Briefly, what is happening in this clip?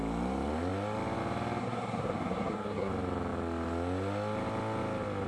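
A 1972 Mercury Thunderbolt 500, a 50 hp four-cylinder two-stroke outboard, running at idle.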